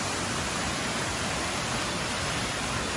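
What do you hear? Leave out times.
Mountain waterfall.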